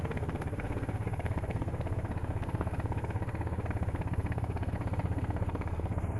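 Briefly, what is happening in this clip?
Steady, loud drone of a helicopter's engines and rotor, heard from on board.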